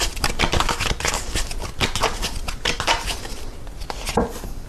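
A tarot deck shuffled by hand: an irregular run of quick card clicks and slaps, dense at first and then sparser, with a few sharper snaps.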